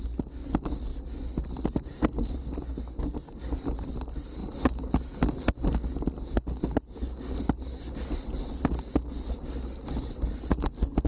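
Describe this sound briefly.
Mountain bike ridden over a rough forest trail: steady wind rumble on the action camera's microphone, with frequent knocks and rattles from the bike over the rough ground.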